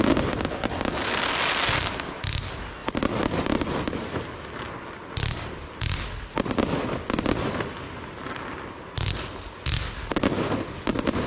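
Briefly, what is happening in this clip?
Aerial fireworks display.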